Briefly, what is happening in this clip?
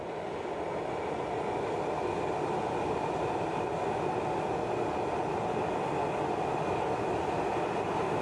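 Homemade waste cooking oil and machine oil burner stove running under forced air from an electric fan: a steady rush of blown air and flame with a faint high whine.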